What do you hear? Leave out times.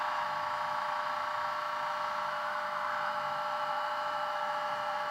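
Recorded Class 20 diesel engine sound from LokSound 5 sound decoders, played through the small megabass speakers in two Bachmann Class 20 model locomotives, idling steadily.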